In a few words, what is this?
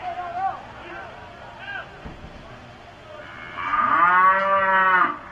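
human voice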